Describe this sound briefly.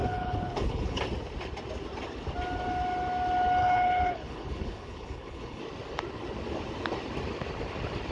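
Indian Railways train running along the track, its wheels clattering over the rail joints.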